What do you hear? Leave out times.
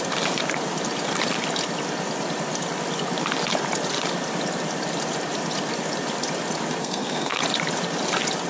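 Steady trickle of water running into a shallow pebble-bottomed bird pond, with a handful of short splashes from a male indigo bunting bathing in it.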